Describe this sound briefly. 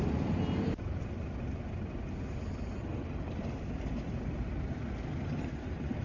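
Road traffic: cars and SUVs driving past, a steady rumble of engines and tyres.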